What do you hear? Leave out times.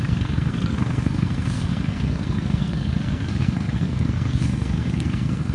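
A small engine running steadily at idle, a continuous low rumble.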